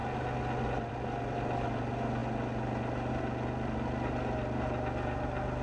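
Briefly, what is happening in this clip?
ATV engine running steadily while driving along a gravel trail, with a whine that wavers slightly in pitch over the drone.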